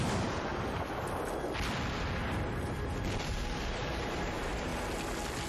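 An explosion: a sudden loud blast, followed by a long rumble that keeps going, with a fresh burst of crackling noise about two seconds in.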